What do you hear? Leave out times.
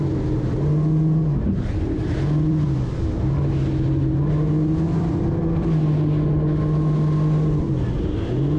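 200 hp Mercury outboard running a Cobia 237 center-console boat under way. The engine note repeatedly rises and drops back over a steady rushing noise.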